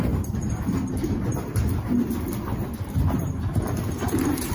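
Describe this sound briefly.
Horse's hooves thudding dully on the soft sand-and-dirt footing of an indoor arena at a lope.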